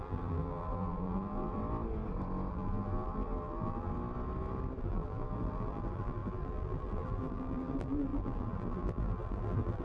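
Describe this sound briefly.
TVS Apache RR310's single-cylinder engine revving hard under full acceleration.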